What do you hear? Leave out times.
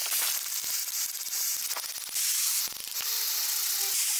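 A brass plaque being scrubbed by hand with an abrasive pad or brush: a steady scratchy hiss made of many quick rubbing strokes.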